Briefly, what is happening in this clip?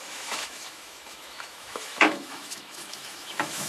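Footsteps and hand-held camera handling noise: scattered light knocks and rustles.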